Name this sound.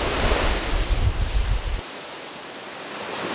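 ocean waves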